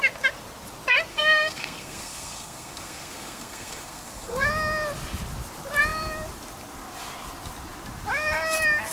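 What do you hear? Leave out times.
Orange-and-white cat meowing repeatedly as it greets someone.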